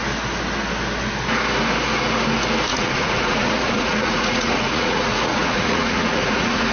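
Steady fan-like whir and hiss of kitchen background noise, stepping up in level about a second in, with two faint crinkles from a plastic spice packet being handled.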